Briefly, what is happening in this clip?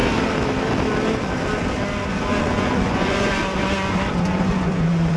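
Mini stock dirt-track race car's engine running hard at racing speed, heard from inside the cockpit.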